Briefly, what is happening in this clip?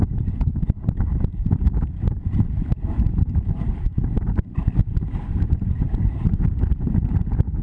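Wind buffeting the microphone of a camera on a dinghy sailing fast through chop, heard as a loud, steady low rumble with a rapid fluttering unevenness, mixed with the rush of water along the hull.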